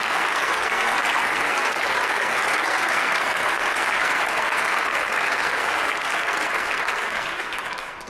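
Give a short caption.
Audience applauding a choir's performance.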